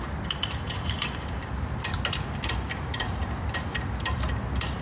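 Hand-operated hydraulic aircraft tripod jack: its pump handle is worked in its socket, giving a string of sharp, irregular clicks about two to three a second.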